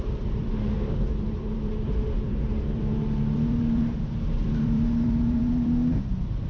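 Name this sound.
car engine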